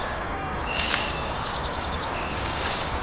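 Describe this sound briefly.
Outdoor countryside ambience: a steady hiss of breeze through grass and trees.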